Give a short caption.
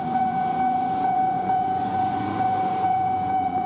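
Railway level-crossing warning alarm sounding one steady high tone while the crossing's flashers are lit and the barriers are down, over the noise of motorcycle and car traffic.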